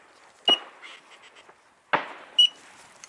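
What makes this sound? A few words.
shotgun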